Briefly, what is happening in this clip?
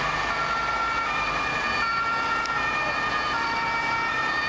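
Two-tone sirens (German Martinshorn) of several emergency vehicles, high and low notes alternating steadily and overlapping out of step with one another.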